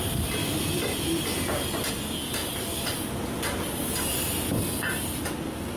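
Butcher's cleaver chopping mutton in a steady run of sharp strikes, about two a second, which stop a little after four and a half seconds in.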